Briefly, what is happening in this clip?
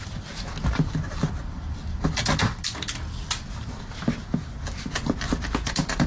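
A large cardboard bike box being cut open with a knife and handled: sharp knocks and clicks with scraping between them.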